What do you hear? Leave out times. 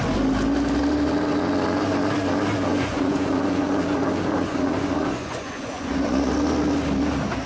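Diesel engine of an 8x8 Tatra trial truck running steadily under load as the truck crawls through rough grass.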